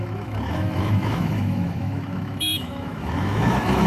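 Diesel farm tractors running steadily, a Kubota M6040 in front and a second tractor pulling a disc plough through soft soil, with the engine sound growing louder near the end. A brief high-pitched clink cuts through about two and a half seconds in.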